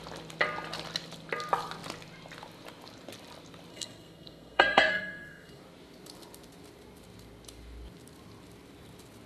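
A spatula stirring thick curry gravy in a large metal pot, knocking and scraping against the sides with short ringing clinks, over a faint sizzle from the gravy. About four and a half seconds in comes one loud clang of the spatula on the pot that rings for under a second; after it only a few faint ticks remain.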